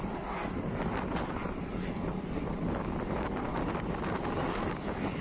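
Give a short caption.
Wind buffeting the phone's microphone over the steady rumble of a moving road vehicle, a loud, even noise with no breaks.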